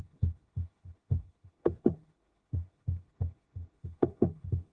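Typing on a laptop keyboard, heard through the laptop's own microphone as a run of irregular soft thumps, about four or five a second, with a short pause about two and a half seconds in.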